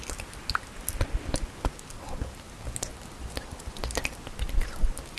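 Bonfire crackling: irregular sharp pops and snaps over a low rumble, which swells about four and a half seconds in.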